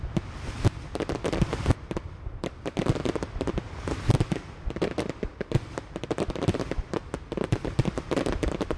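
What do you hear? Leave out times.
Aerial fireworks display.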